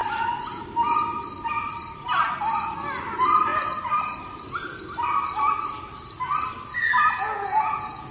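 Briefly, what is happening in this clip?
A pack of beagles baying on a rabbit's trail.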